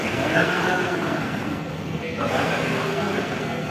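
Indistinct voices, likely a child's among them, carrying across a swimming pool over a steady wash of splashing water.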